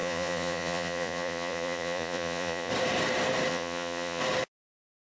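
Pneumatic forging hammer running in a workshop: a steady machine drone with a held hum and a higher whine over a faint low rhythmic pulse, with no distinct hammer blows. It cuts off suddenly near the end.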